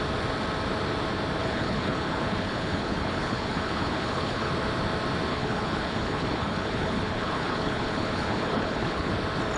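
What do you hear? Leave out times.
An RC model airplane's motor and propeller heard from its onboard camera, running steadily with wind rush over the airframe.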